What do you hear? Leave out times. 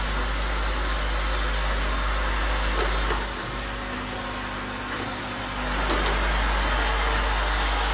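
Automatic screwdriving assembly machine for electrical wire boxes running.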